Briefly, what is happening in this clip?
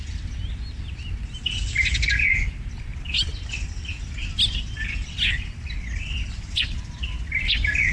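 Several birds chirping and singing in the early-morning dawn chorus, quick short calls and trills over a steady low rumble.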